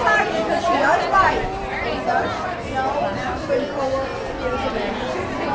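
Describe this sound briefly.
Crowd chatter: many adults and children talking over one another at once, with no single voice standing out.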